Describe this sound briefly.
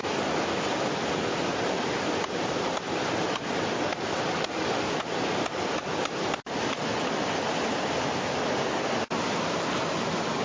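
Steady rush of a flowing stream.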